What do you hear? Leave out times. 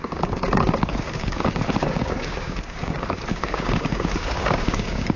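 Mountain bike rolling down a rough forest trail.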